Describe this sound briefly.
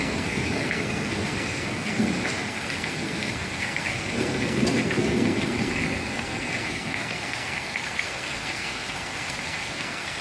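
Steady rain pattering down.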